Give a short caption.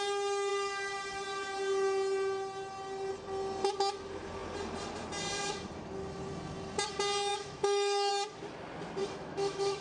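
A convoy of lorries passing with diesel engines running while their drivers sound air horns: long held horn chords for the first part, broken by passing engine and tyre noise.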